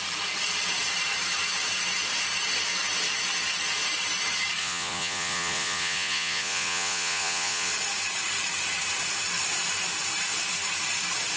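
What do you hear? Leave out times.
Bandsaw running and cutting through a thick block of wood: a steady, unbroken noise with a high whine, shifting slightly a few times as the block is pushed and turned along the marked outline.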